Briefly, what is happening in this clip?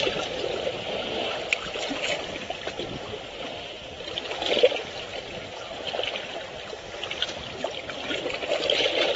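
Small sea waves lapping and splashing against a shoreline rock, faint.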